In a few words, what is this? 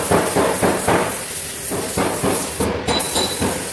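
spray gun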